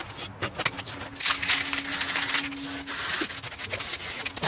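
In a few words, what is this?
spray paint can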